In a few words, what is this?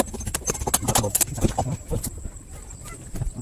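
wood knocking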